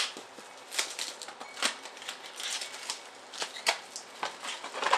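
Trading cards and their cardboard box and wrapper being handled: irregular clicks, taps and rustles.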